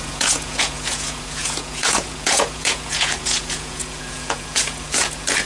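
Tarot deck being shuffled by hand: a string of irregular sharp card snaps.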